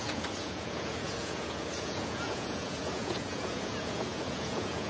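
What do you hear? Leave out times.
Steady noisy din of factory machinery.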